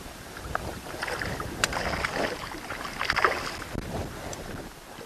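A hooked pike splashing at the surface as it is reeled in beside a small boat, with irregular bumps and handling noise and a sharp click about one and a half seconds in.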